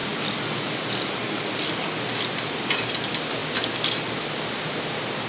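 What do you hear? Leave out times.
Hand tools clicking and ticking on metal mounting hardware as bolts are fitted and tightened on a UTV storage rack bracket. The clicks come irregularly.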